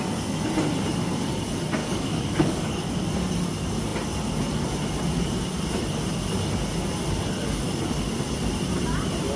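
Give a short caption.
Small amusement-park ride train running along its narrow track: a steady rumble with scattered clicks and knocks from the wheels and cars.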